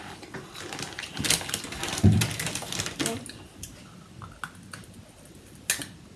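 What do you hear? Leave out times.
A person chewing a crunchy snack close to the microphone.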